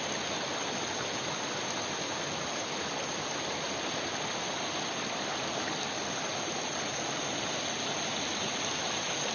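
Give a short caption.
Shallow mountain stream running over rocks in small cascades: a steady, even splashing rush of water.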